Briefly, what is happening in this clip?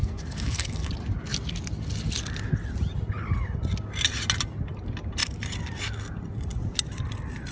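Wet shingle and pebbles on the Thames foreshore crunching and scraping as they are stepped on and moved about, in irregular clicks and crunches over a steady low rumble.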